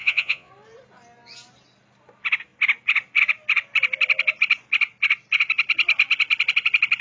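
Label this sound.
animal call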